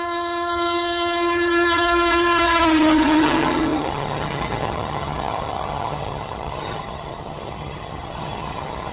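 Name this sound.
train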